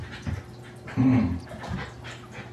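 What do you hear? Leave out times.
West Highland white terrier and Scottish terrier puppy playing.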